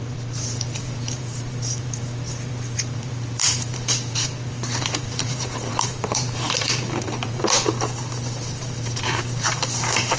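Scissors snipping a rubber balloon, with one sharp snip a little under three and a half seconds in. Scattered light clicks and rubbery snaps follow as the balloon is stretched by hand, over a faint steady low hum.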